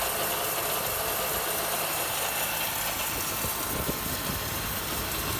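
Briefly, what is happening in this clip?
The small water-cooled engine of a homemade bandsaw mill starts and runs steadily at idle.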